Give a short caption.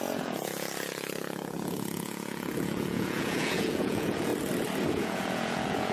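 Road traffic passing: continuous motor-vehicle noise.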